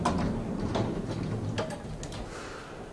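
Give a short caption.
Elevator doors sliding and latching: a run of clicks and knocks with a rumbling hum underneath.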